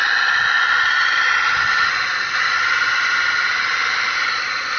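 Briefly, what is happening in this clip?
Simulated tractor diesel engine sound from the RC Schlüter 1250 VL model's Benedini sound module, played through a small onboard speaker with no deep bass, its pitch rising and falling with the throttle while the model pulls a four-furrow plough.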